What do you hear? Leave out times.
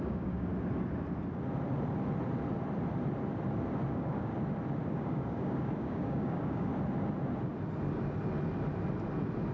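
Steady roar of airflow and engine noise inside an Airbus A330-900neo passenger cabin.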